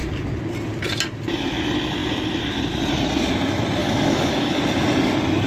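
A steady rushing hiss from a hose jet driven into the filler neck of a Suzuki Mehran radiator to flush it. The jet starts about one and a half seconds in, after a few short clicks.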